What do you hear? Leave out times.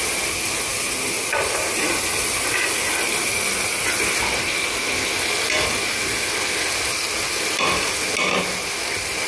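Spicy fish-curry masala sizzling in oil in a frying pan, with a steady hiss and a few sharp pops.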